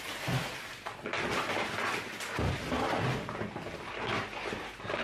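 Kitchen wall-cabinet door being opened and things inside handled: a series of irregular knocks and rustles, with a heavier knock about two and a half seconds in.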